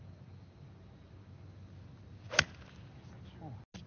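A golf iron strikes a ball on a full swing: a single sharp crack about two and a half seconds in.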